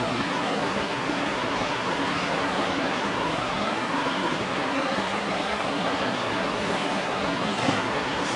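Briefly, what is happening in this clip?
Steady, even background whoosh with a faint low hum, like a fan running.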